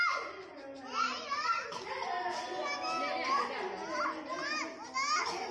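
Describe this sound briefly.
Young children's voices shouting and calling out while playing a game, several overlapping, with high rising calls.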